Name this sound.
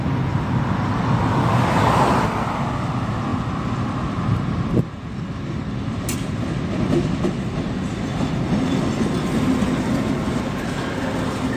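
diesel locomotive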